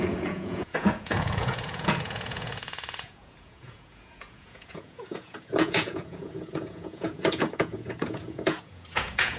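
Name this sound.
mechanism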